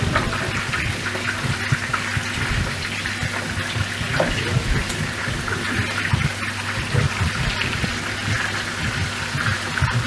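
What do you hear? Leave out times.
Smoked pork ribs sizzling steadily in a hot frying pan as they are turned, with a few light knocks of the utensil against the pan.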